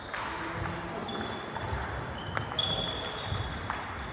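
Table tennis rally: a celluloid-type ball clicking off bats and the table about once a second, with a few brief high-pitched squeaks in between.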